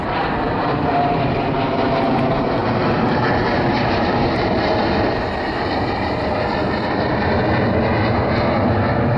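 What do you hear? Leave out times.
Boeing 787-9's twin GEnx-1B turbofan engines during a low flyover and climb-away.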